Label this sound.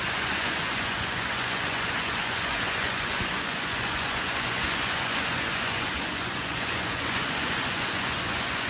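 rain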